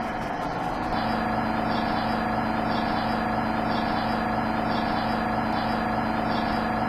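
A steady machine-like hum of several held tones over a low hiss, stepping up slightly in level about a second in and holding even after that.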